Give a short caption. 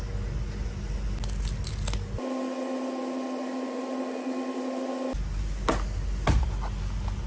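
Sharp clicks of small plastic action-figure parts being handled.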